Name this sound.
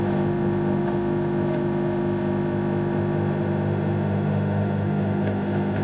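espresso machine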